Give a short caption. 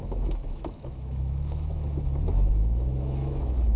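Jeep Wrangler JK's engine running low and steady as it crawls a rocky dirt trail, swelling louder several times as it pulls up the climbs. Scattered light ticks and knocks run through it.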